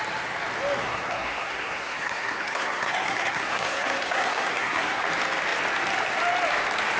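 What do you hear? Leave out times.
Audience and performers applauding steadily without a break, with voices calling out here and there over the clapping.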